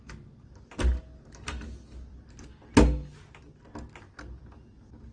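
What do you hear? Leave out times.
Metal clicks and knocks of a doorknob assembly being pushed into a wooden door and seated onto its latch.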